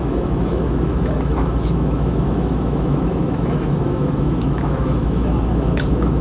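Knife and fork working food in a bowl, giving a few light clicks and scrapes against the bowl over a steady low hum.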